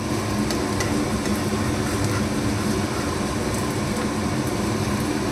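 Rava uttapam sizzling in oil in a nonstick frying pan, with a steel spatula scraping under it to lift it. A steady low hum runs underneath.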